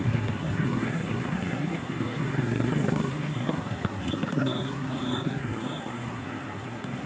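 Street traffic noise: motorbikes and cars running past on a wet road, a steady low rumble with tyre hiss.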